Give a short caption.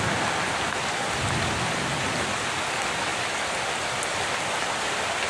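Steady rain falling on floodwater and wet ground, an even hiss.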